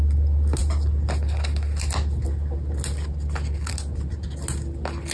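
Irregular small clicks and ticks, roughly two a second, of Stampin' Dimensionals foam adhesive dots being peeled from their sheet and pressed onto paper pieces. A low steady hum fades away underneath.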